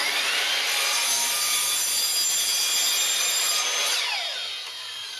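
Corded mitre saw spinning up with a rising whine and crosscutting a softwood board, then winding down with a falling pitch about four seconds in; the sound cuts off abruptly near the end.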